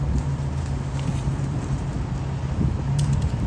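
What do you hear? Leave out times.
A vehicle engine running steadily, its pitch stepping up and down a few times.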